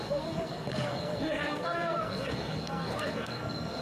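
Distant shouting and calling of voices across a football pitch, with one sharp thud of a football being kicked about a second in.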